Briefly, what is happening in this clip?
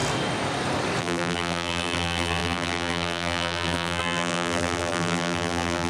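Steady, loud road-traffic noise.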